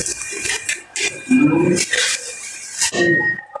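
Hands cleaning raw sardines at a stainless-steel sink: several short wet clicks and squishes, with a brief voice about halfway through.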